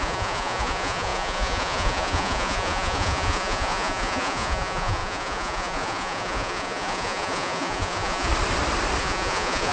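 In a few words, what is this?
sea waves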